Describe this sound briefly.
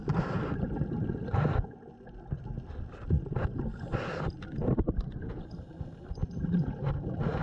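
Underwater scuba breathing.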